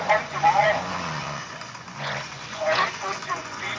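People talking close by, over the steady distant drone of a speedway motorcycle engine running on the track.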